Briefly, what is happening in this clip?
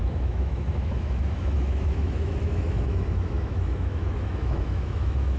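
Heavy diesel earthmoving machinery running: a loud, steady low rumble.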